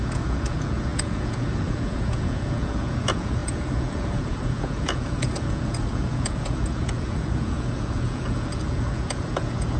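1998 Corvette's 5.7 L LS1 V8 running steadily, heard from under the hood. A few sharp metallic clicks come from hands working at the wiring and battery area.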